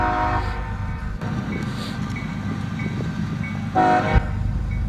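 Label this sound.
train horn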